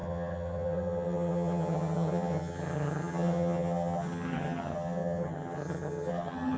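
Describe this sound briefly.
Emax Hawk FPV racing quadcopter's brushless motors and propellers whining, heard from the onboard GoPro, the pitch rising and falling with the throttle, with wind noise rushing over the camera microphone.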